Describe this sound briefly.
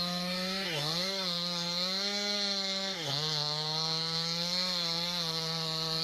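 New West 628 two-stroke chainsaw cutting into the trunk of a lamtoro (leucaena) tree. Its engine note sags and recovers again and again as the chain bites into the wood.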